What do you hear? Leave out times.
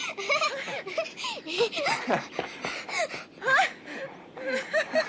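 A man and a woman laughing with relief and joy, in many short bursts.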